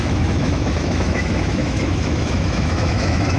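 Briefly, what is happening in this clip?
DL-class diesel-electric locomotive approaching and passing.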